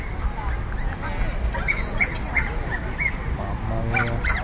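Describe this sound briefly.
Dogs barking in short, high-pitched yaps, one after another, with several overlapping at different pitches.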